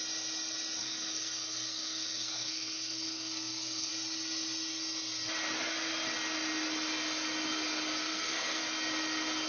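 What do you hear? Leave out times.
Shop-Vac wet/dry vacuum running steadily with a constant motor whine and air rush, its hose sucking rust debris off the top of a carburetor and intake manifold.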